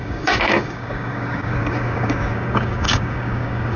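Small metallic clicks and rattles of a hand tool working the power valve cover screws off a two-stroke Yamaha YZ250 cylinder: a louder cluster about half a second in, then a few light ticks.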